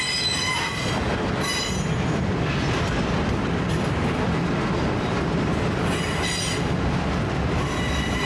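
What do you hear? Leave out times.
Autorack freight cars rolling past at steady speed, a continuous rumble and clatter of wheels on rail.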